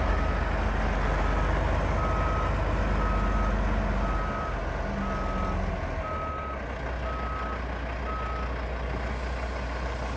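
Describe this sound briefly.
Tandem-axle dump truck's diesel engine running as the truck reverses.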